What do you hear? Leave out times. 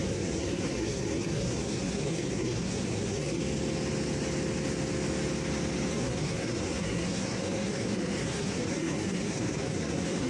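Heavy equipment engine running steadily at a constant speed: a loud, unchanging hum with a held tone.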